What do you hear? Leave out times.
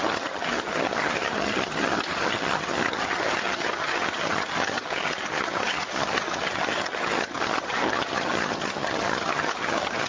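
Audience applauding steadily.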